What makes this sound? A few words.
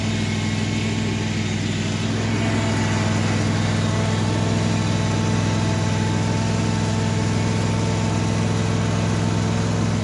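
tractor engine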